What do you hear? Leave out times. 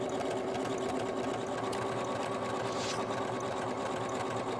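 Singer Heavy Duty 6805 sewing machine stitching an overlock-type zigzag edge on cotton fabric.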